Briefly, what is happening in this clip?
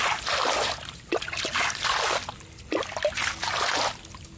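Shallow water being splashed and sloshed.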